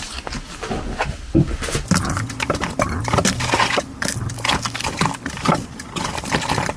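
Rustling and soft clicks of small items being handled and packed into a knit cloth tote bag, with two sharper knocks, about one and a half seconds in and near six seconds in.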